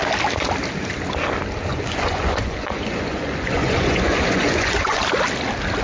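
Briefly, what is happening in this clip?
Small sea waves washing in and out over a shallow pebble shore, the wash rising and falling in a few swells, with a few sharp clicks.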